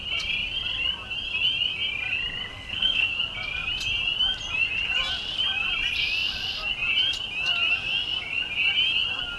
Crosby Township, OH, USA - Miami Whitewater Forest at dusk
Blackbirds, geese, frogs at the edge of a wetland at dusk.
18 February 2016, 18:20